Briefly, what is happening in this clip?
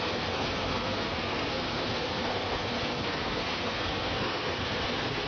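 Small waterfall pouring into a rocky pool: a steady rush of falling water.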